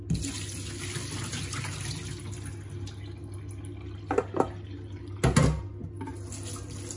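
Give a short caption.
Kitchen tap running into a stainless-steel bowl of vegetables in a steel sink, with splashes and knocks as hands rub and turn the vegetables under the stream.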